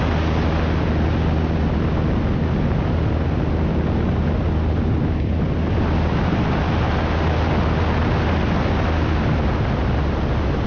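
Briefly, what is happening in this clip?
Piper Pacer's engine and propeller droning steadily in cruising flight, heard through heavy wind rush over a microphone mounted outside on the wing.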